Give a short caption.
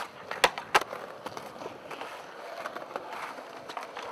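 Skateboards rolling on concrete, with many sharp clacks of boards popping and landing.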